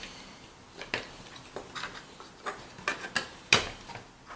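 Plastic Mega Bloks building blocks being handled and set down on a tabletop: a series of irregular sharp clicks and knocks, the loudest about three-quarters of the way through.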